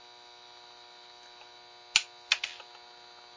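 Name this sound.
wire cutters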